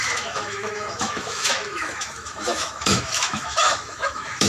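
Heavy curved fish-cutting knife chopping rohu fish on a wooden stump block: sharp knocks as the blade strikes through into the wood, at the start, about three seconds in and again near the end.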